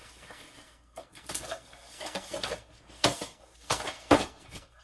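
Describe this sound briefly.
Handling noise: rustling and a series of knocks and thumps as objects are picked up, moved and set down.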